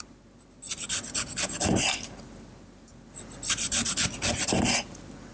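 Kitchen knife sawing through a tomato in quick back-and-forth strokes, twice, each slice ending with a knock of the blade on a wooden cutting board.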